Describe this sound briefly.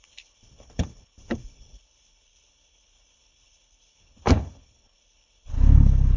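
A few short clicks and a thunk.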